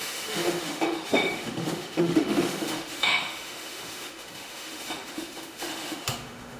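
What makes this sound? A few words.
plastic bag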